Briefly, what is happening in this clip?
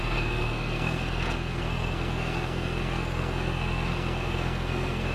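Tractor engine running at a steady speed while pulling a land roller, with a steady high whine above the engine note.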